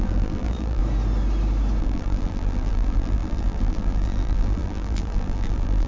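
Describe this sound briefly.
Semi truck's diesel engine and road noise heard from inside the cab while driving on the highway: a steady low drone.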